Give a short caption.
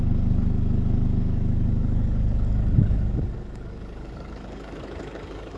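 The 1988 Isuzu Bighorn's 4BJ1-T 2.8-litre turbo-diesel idling with a steady low rumble.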